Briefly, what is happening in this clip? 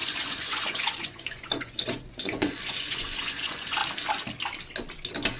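Bathroom sink tap running, the water splashing into the basin and onto a dog's mouth as it drinks from the stream. The splashing breaks off briefly a few times.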